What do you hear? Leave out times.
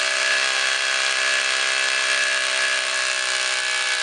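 Rotary hammer drilling a hole upward into a concrete ceiling, running steadily.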